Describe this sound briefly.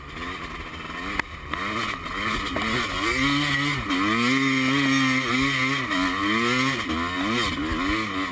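250cc two-stroke motocross bike engine being ridden hard over sand, revving up and down again and again as the throttle opens and closes and gears change.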